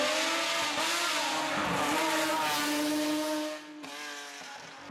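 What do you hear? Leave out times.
Renault Megane Trophy's naturally aspirated Nissan VQ35 3.5-litre V6 race engine at full throttle on a hill-climb. The revs climb and drop sharply at each quick upshift, with several lifts off the throttle and downshifts for corners.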